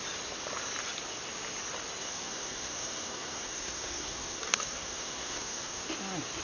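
Steady high-pitched chirring of insects, like crickets. Two sharp clicks cut through it, a faint one just after the start and a louder one about four and a half seconds in.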